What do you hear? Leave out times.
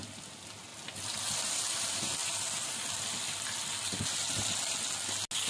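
Chicken-and-potato chapli kababs frying in hot oil in a pan.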